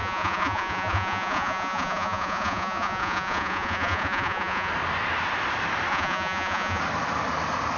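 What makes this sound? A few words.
machinery noise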